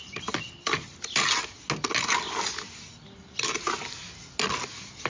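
Metal hand trowel scraping and stirring wet concrete mix in a plastic bucket, in irregular strokes about every half second to a second.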